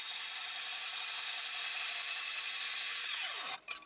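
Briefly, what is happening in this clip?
Milwaukee portable band saw running and cutting through aluminium sheet, a steady sawing sound.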